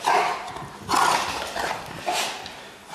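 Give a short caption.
Bullmastiff growling and grumbling in rough play, a string of short bursts with brief gaps between them.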